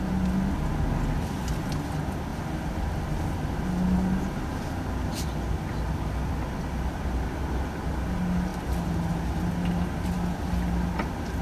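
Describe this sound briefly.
Volvo FH 500 truck's straight-six diesel engine running steadily, heard from inside the cab, with a few scattered light clicks and knocks.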